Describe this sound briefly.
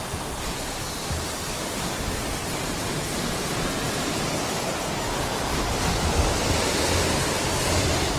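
Ocean surf washing over the lava rocks.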